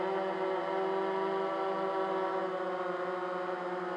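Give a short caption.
Ideafly MARS 350 GPS quadcopter's motors and propellers spinning up.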